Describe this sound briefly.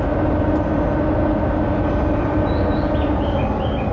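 JNR EF64 electric locomotive idling at a crawl with its traction motor blowers humming steadily, a layered drone of several steady tones.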